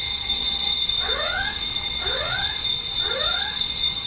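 Building fire alarm sounding for an evacuation: short rising whoop tones repeating about once a second over a steady high-pitched tone. The whoops start about a second in, three of them in all.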